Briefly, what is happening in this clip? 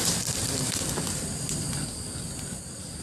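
Bali cow grazing in tall grass: scattered short snaps and rustles of grass being torn off, over a steady high hiss.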